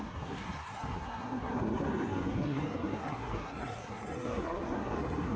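Road traffic passing on a street, with wind buffeting the phone's microphone; the traffic noise swells about two seconds in and again near the end.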